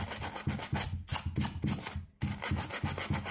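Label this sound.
sandpaper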